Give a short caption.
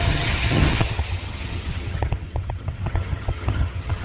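MX2 motocross bike engine at race pace, heard close from the rider's own machine. The revs climb and fall back again and again as the rider accelerates out of corners, shifts and rolls off for the next turn.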